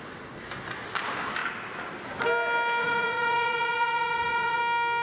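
Ice rink's period-end horn sounding one long steady blast about halfway through, signalling the end of the first period. Before it, rink noise with a few sharp clicks from play on the ice.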